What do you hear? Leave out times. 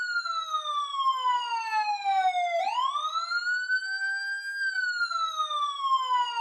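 Emergency siren heard close up, sounding a slow wail. In each cycle the pitch rises quickly.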